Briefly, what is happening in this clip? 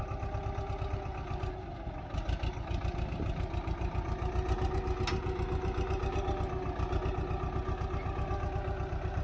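Swaraj 724 XM Orchard tractor's two-cylinder diesel engine running steadily under load while pulling a single-bottom plough through soil, its pitch wavering slightly as the load changes.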